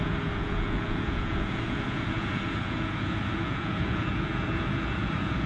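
Claas Jaguar 850 forage harvester running under load as it chops standing corn for silage: a steady, dense mechanical din of engine and cutting gear.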